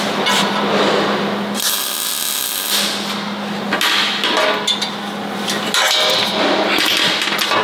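A welding arc crackling for about a second, a tack weld on the steel frame piece about one and a half seconds in, then a run of metal clanks and taps as the parts are handled. A steady low hum runs underneath.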